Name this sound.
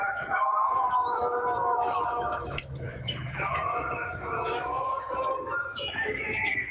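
voice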